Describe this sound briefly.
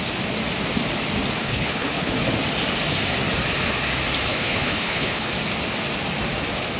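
Heavy rain pouring steadily onto a garden, lawn and street, an even rushing hiss.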